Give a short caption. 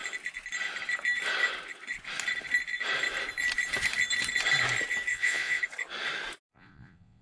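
Hard, groaning breaths of a mountain biker straining up a steep rocky climb, over the clatter and knocks of the bike on rough trail and a steady high-pitched whine.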